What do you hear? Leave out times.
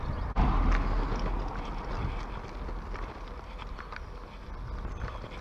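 Bicycle ride heard from a camera on the moving bike.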